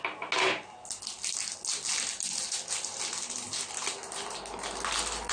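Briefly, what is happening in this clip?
Small thin plastic packet being handled and opened by hand: light crinkling and crackling of the plastic.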